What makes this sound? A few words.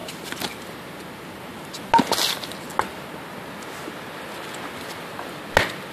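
wood splitting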